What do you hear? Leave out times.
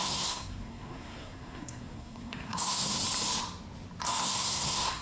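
Aerosol hairspray sprayed onto the hair in about seven short hissing bursts.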